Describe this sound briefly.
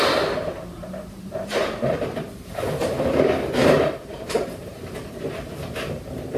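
A person blowing up a latex balloon by mouth.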